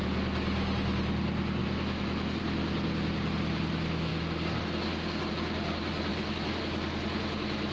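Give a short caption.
Diesel engine of a JCB Liftall mobile crane running steadily while the crane moves with a suspended load.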